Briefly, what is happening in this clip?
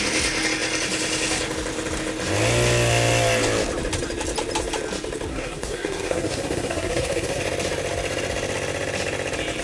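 Small engine of a homemade go-kart running steadily as it is ridden.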